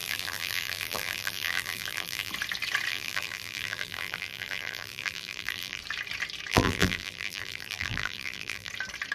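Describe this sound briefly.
Battered chicken pieces deep-frying in hot oil in a stainless steel skillet: a steady crackling sizzle that slowly fades.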